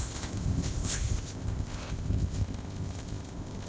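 Wind on the microphone outdoors: a low, uneven rumble, with a couple of brief faint hisses in the first second or so.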